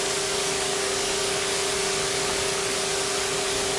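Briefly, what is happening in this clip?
Steady aircraft cabin noise as heard through the cockpit intercom feed: an even hiss under a hum held at one unchanging pitch, with the PA46 Meridian's turboprop running at constant power.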